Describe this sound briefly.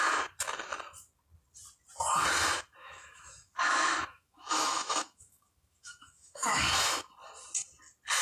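Heavy breathing of a man doing push-ups.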